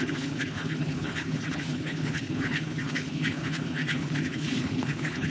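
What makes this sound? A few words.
fountain pen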